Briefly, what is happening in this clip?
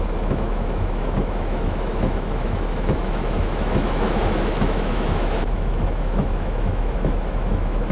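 Heavy downpour pounding on the roof and windshield of a moving car, heard from inside the cabin as a loud, steady roar.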